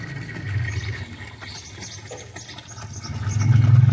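Birds chirping in the background over a low hum; about three and a half seconds in, a louder low, drawn-out drone sets in and keeps going.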